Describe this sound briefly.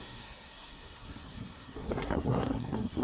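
Wind gusting over the camera's microphone, buffeting it in loud, rough bursts.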